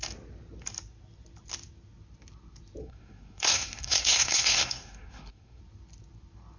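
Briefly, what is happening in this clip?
3x3 speed cube being turned by hand: scattered single clicks of slow layer turns.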